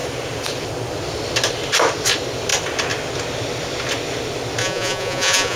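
Screwdriver being picked up and used to tighten the handle bolt of an upright vacuum cleaner: scattered sharp clicks and knocks of metal and hard plastic, irregular, with the loudest knock about two seconds in and another cluster near the end.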